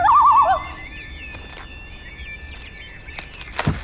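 Birds calling: a loud warbling call in the first second, then faint high chirping, with a few short clicks near the end.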